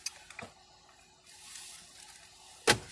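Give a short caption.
Someone eating a juicy taco: wet chewing and slurping in irregular bursts.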